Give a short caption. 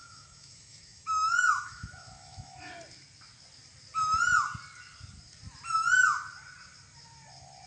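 Bird calls outdoors.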